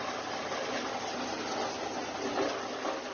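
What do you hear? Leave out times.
Tractor-PTO-driven maize sheller-thresher running, a steady loud mechanical din with a tractor engine underneath, as shelled maize kernels stream out of its chute.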